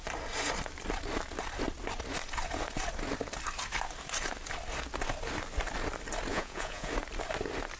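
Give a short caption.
Close-up crunching of powdery white frost ice being chewed, a dense run of small crisp crunches, with a metal spoon scraping and scooping through the ice in a plastic tub.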